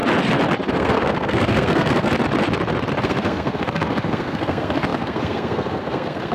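Wind buffeting the microphone of a moving motorcycle, a dense, unsteady rushing, with the bike's engine and road noise mixed in beneath.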